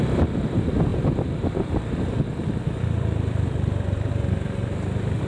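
Small motorcycle engine running as the bike rides along, with road and wind noise over it; the engine note settles into a steady low hum about two and a half seconds in.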